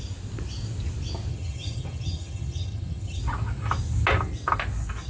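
Hand-handling noise at an engine's distributor: a few sharp metallic clicks and knocks in the second half, one louder click about three-quarters of the way through, over a low steady hum.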